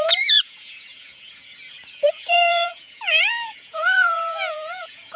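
Rose-ringed parakeet (Indian ringneck) vocalizing in a speech-like voice. A held, wavering call ends in a sharp rising squawk just before half a second in. After a pause comes a run of short warbling, speech-like calls.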